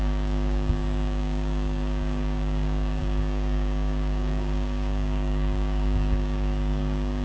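Steady electrical mains hum picked up by the recording, a low drone with many even overtones, with a few faint low ticks now and then.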